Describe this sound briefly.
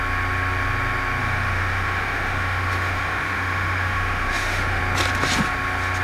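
Steady electrical mains hum with a faint hiss, from a noisy recording line.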